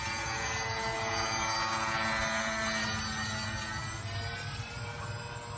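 Radio-controlled model Tiger Moth biplane flying past: the hum of its motor and propeller grows to its loudest about one and a half to two and a half seconds in, drops in pitch as it passes, then fades.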